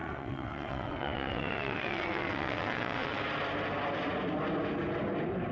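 Fouga Magister jet trainer's twin Turbomeca Marboré turbojets running loud, a high turbine whine over a steady rushing jet noise. Between a half and two and a half seconds in, the whine falls steadily in pitch as the jet flies past.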